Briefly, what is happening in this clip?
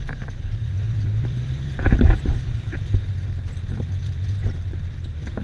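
Polaris Ranger side-by-side's engine droning steadily under way, heard from the cab.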